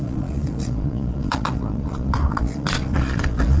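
Light handling sounds of crochet finishing: yarn drawn through the stitches with a tapestry needle, then a scatter of small clicks and taps in the second half as the metal needle is set down on a cutting mat and a pair of scissors is picked up.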